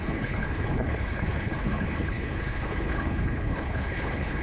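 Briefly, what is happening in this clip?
Doosan GC25P-5 propane forklift engine idling steadily, with wind buffeting the microphone.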